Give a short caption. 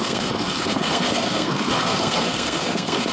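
Wood lathe spinning a glued-up laminated wood cylinder while a hand-held turning tool cuts along it: a continuous scraping, hissing cut with regular light ticks.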